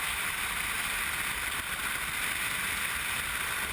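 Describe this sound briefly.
Freefall wind rushing over a helmet-mounted camera's microphone: a loud, steady rush of air noise from falling through the sky.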